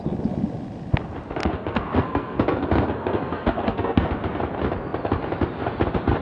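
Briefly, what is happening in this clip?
Fireworks display.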